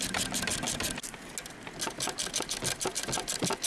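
Ratchet wrench clicking in quick, uneven strokes as the alternator bracket bolts are tightened to set the new serpentine belt's tension.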